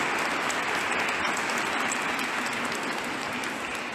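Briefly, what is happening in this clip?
Congregation applauding in a large church.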